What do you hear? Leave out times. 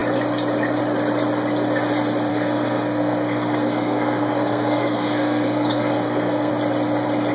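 Aquarium pump running with a steady hum over the rush and faint ticking of moving water.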